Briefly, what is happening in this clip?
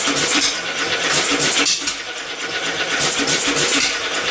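Homemade double-expansion four-stroke engine converted from a two-cylinder air compressor, running on test with a rapid mechanical clatter over a steady hum.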